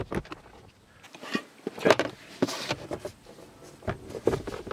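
Plastic car glove box being fitted back onto its hinge notches: irregular plastic knocks, clicks and a short scrape, the louder ones from about two seconds in.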